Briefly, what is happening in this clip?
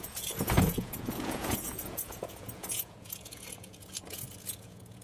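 A bunch of keys jangling.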